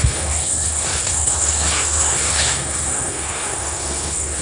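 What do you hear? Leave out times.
Insects chirring steadily in the grass, a high even hiss, over a low rumble on the microphone.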